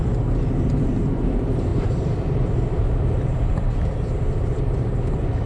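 Car driving on the road, heard from inside the cabin: a steady low rumble of tyre and engine noise.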